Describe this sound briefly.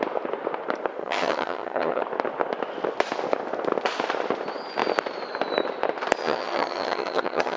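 New Year's midnight fireworks: a dense, continuous crackle of many bangs and firecrackers going off at once.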